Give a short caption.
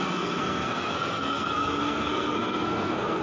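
South Western Railway Class 450 Desiro electric multiple unit running past, its traction motors giving a wavering electric whine over the rumble and clatter of wheels on rail.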